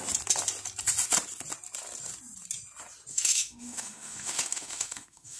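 Cardboard box flaps and the plastic pouches of hydroponic nutrient rustling and crinkling as they are handled inside a shipping box, in an uneven string of quick scrapes and crackles.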